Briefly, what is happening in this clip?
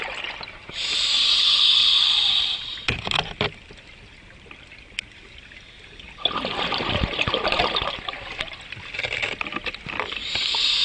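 Scuba diver breathing through a regulator underwater.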